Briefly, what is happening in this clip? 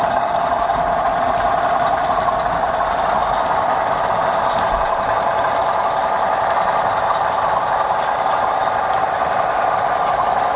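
Model coal train running: a rake of loaded coal wagons rolling over the track and pointwork, giving a steady running rumble with a few faint clicks from the rail joints.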